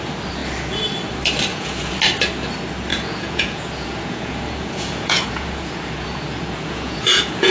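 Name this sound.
serving spoon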